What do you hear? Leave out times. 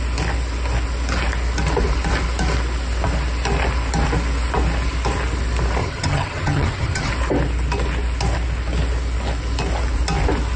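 Sliced bitter melon and egg sizzling in a non-stick wok while being stir-fried with wooden chopsticks. A steady frying hiss runs under frequent irregular light clicks and scrapes of the chopsticks against the pan as the egg sets.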